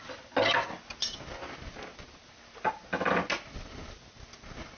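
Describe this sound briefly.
A metal utensil clattering and scraping against a frying pan a few separate times as frying pirozhki are turned over.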